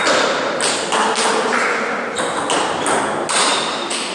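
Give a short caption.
Table tennis ball clicking sharply and irregularly off bats and table.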